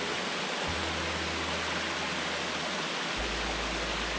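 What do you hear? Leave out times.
Small mountain creek running over rocks: a steady rushing of water.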